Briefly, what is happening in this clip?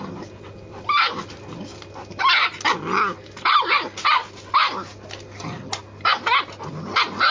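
Puppies barking in play with a bigger dog: many short, high yaps that come in irregular clusters.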